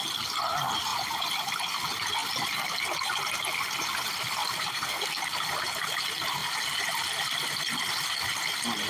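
Shallow stream water spilling and trickling over the rocks of a small hand-built stone dam, a steady splashing.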